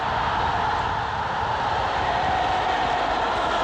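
Steady noise of a large crowd, growing slightly louder.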